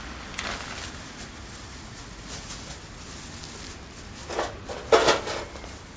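Soft rustling from small objects being handled, then two short thumps about half a second apart near the end, the second one louder.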